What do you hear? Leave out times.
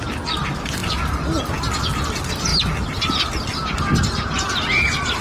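Small birds chirping again and again in short high notes, with scattered low thumps and bumps close to the microphone.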